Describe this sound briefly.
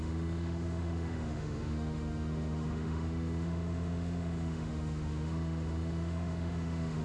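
Vehicle engine running while being driven.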